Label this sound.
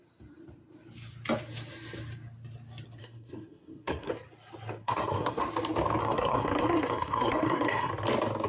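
die-cutting machine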